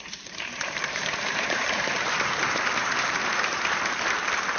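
Audience applauding: the clapping swells over about the first second and then holds steady.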